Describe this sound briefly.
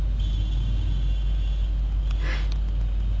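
Busy street traffic of motorbikes, auto-rickshaws, cars and a bus: a steady, loud low rumble, with brief high tones here and there.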